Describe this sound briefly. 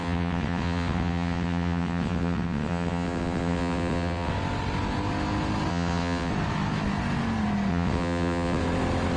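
Race car engine heard onboard at racing speed.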